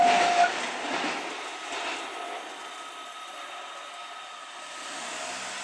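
The rolling noise of the Odoriko limited express dies away as the train leaves the level crossing. The crossing's warning signal and a steady tone cut off under a second in as the crossing clears. A low hum comes up near the end.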